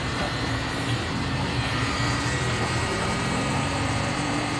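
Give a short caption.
Pen-style tattoo machine running with a steady electric buzz while tattooing.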